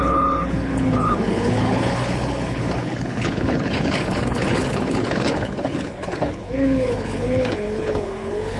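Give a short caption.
John Deere skid steer's diesel engine running under load, its pitch dipping and rising as the hydraulics work.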